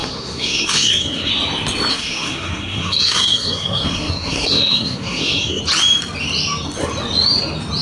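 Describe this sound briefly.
Canaries chirping and calling.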